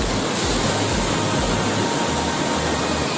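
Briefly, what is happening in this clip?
Water rushing over a low stone weir and churning into white-water rapids: a steady, even rush.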